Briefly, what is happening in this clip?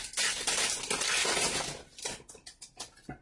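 The wrapper of a pack of baseball cards being torn open and crinkled.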